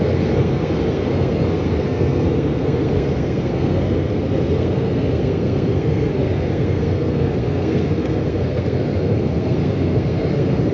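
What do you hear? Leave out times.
Embraer 195's twin GE CF34 turbofan engines at takeoff thrust, heard inside the cabin during the takeoff run.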